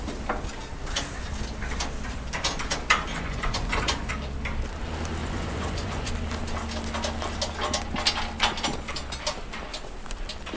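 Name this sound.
truck and trailer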